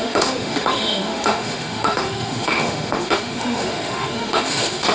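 Meat cleaver chopping beef on a wooden chopping block: sharp chops about two a second, with a pause of about a second a little past the middle.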